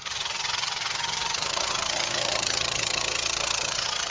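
A pit bike's small single-cylinder engine running hard while riding through deep snow, a rapid steady pulse under a loud hiss.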